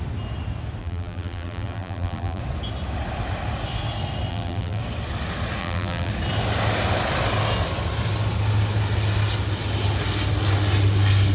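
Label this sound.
airliner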